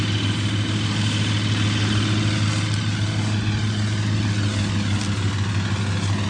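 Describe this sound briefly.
Engine of a rice thresher running steadily in the paddy, a constant low drone.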